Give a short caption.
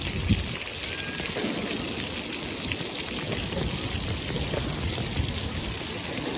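A row of small ground-level water jets splashing steadily back into a shallow fountain pool, a constant pattering of falling water.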